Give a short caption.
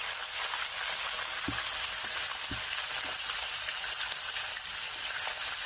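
Whole fish deep-frying in very hot oil: a loud, steady sizzle, with a few brief low knocks.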